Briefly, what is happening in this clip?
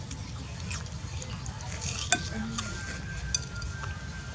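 Baby macaque eating watermelon.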